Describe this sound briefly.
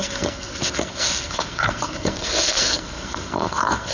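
A pug's short, irregular snorts and grunts, over a dozen in a row, as it mouths and paws at a person's hand.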